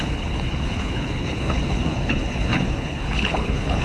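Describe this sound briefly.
Steady wind rumbling on the microphone aboard a small boat, with a few faint clicks scattered through it.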